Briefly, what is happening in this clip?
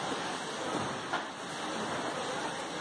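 Steady rushing noise of an 8-head oil filling machine in its coarse-feed stage, oil pouring into the containers at full flow.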